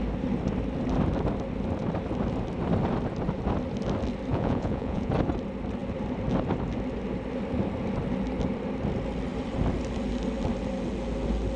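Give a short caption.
Wind buffeting and road rumble on a handlebar-mounted camera microphone on a racing bicycle at speed, with many small knocks and rattles from the bike.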